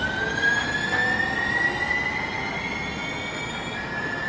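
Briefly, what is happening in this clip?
Electric trolley's traction motors whining as it pulls away, several tones climbing steadily in pitch.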